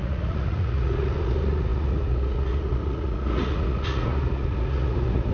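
Motorcycle engine running steadily under way, with a constant low rumble of engine, road and wind noise heard from the rider's seat.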